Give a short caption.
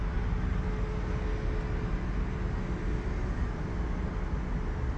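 Large bus's engine idling, a steady rumble with a faint constant tone over it.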